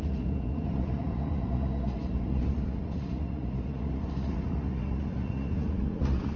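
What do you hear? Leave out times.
Cabin sound of a 2003 MAN NG 313 articulated bus, its horizontal six-cylinder diesel running steadily.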